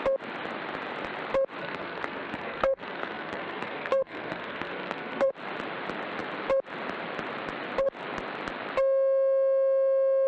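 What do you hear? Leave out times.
Shortwave radio in upper-sideband mode tuned to 13.56 MHz, giving loud static that NFC polling from a Nexus phone and tablet chops into pulses.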